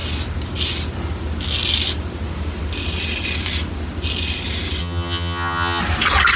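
Fatip Piccolo closed-comb safety razor scraping through Proraso lather and short stubble, in about five short, faint strokes. Near the end comes a louder stretch of running water, as the razor is rinsed at the sink.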